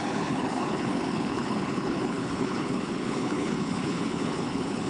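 Handheld kitchen blowtorch burning with a steady hissing flame, caramelizing sugar on top of a soufflé pancake for a crème brûlée crust.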